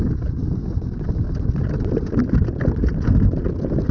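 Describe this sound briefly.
Low rumble of a trailer and tow rolling across snow-covered river ice.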